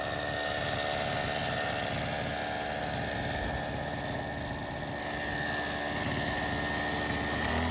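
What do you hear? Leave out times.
Small two-stroke brush cutter engine running steadily.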